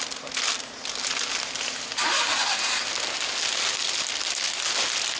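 Plastic snack packets rustling and crinkling as they are handled on shop shelves. From about halfway there is a steadier rushing noise, which may be a vehicle passing outside.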